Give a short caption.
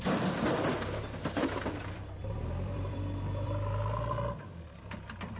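JCB 3DX backhoe loader's diesel engine running under hydraulic load, rising and easing in level, as the front loader bucket tips a load of soil into a tractor trolley.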